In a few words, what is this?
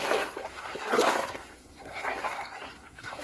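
wading footsteps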